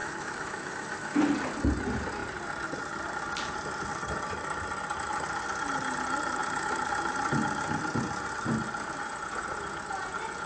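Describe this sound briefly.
Homopolar motor running: the bent copper wire spins fast around an AA battery, its scraped contacts rubbing on the neodymium magnets in a steady rapid buzzing rattle.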